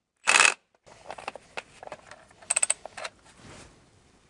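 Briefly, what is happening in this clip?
Impact wrench on a stubborn transmission bell housing bolt.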